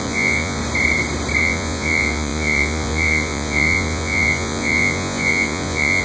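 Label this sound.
insect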